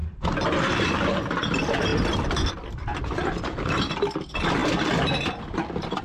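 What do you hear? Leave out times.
Empty aluminium drink cans and glass and plastic bottles clinking and rattling as gloved hands rummage through a full wheelie bin, with paper bags rustling.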